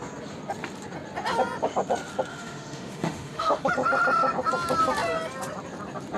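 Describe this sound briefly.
Aseel chickens clucking in short repeated calls.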